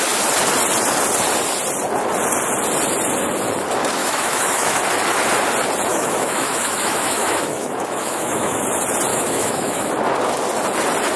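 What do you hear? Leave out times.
Rushing noise of wind on the microphone and skis sliding fast over snow.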